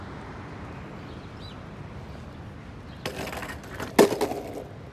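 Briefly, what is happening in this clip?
Steady wind rush.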